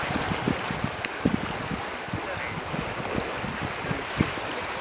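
Wind buffeting the camera microphone in short, irregular low thumps over a steady hiss.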